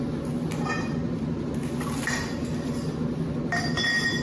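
Metal roll-cage tubes clinking and knocking against each other as they are handled, about four separate strikes, each ringing briefly with a metallic tone. The loudest strike comes near the end.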